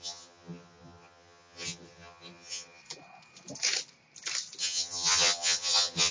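Crinkling and tearing of a hockey trading-card box's wrapping and cardboard as it is ripped open by hand: a few sharp crackles at first, then a dense run of crackling in the second half.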